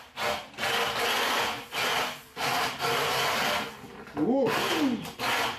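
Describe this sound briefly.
Small battery-powered 4WD RC drift car, an Auldey Toyota AE86, driven on a tabletop in repeated short bursts: its electric motor buzzes and the tyres scrub and slide across the table each time the throttle is blipped, with brief pauses between bursts.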